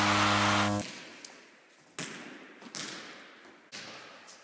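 A loud, steady, buzzing horn blast, as of a goal horn, cuts off sharply about a second in. Then a ball is struck or bounces about three times, each thud echoing in a large gym.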